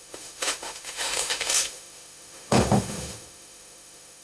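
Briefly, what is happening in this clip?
Handling clicks and knocks of a cordless drill and its screwdriver bits on a workbench.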